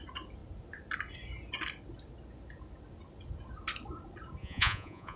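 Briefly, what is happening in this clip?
A person eating fried chicken by hand: faint chewing, with short clicks and smacks at irregular intervals.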